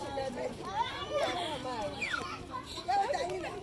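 Several children's voices talking and calling out at once, overlapping one another.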